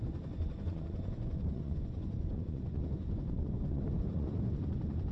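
Boeing CH-47 Chinook tandem-rotor helicopter hovering low over water, its rotors beating steadily over a rushing wash of noise.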